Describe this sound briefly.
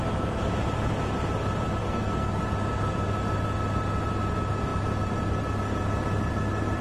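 Helicopter in flight heard from inside the cabin: the turbine engine and rotors make a steady, loud drone with a constant high whine.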